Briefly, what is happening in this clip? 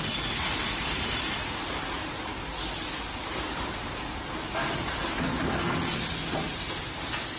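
Automatic chicken-cage making machine running on steel wire mesh.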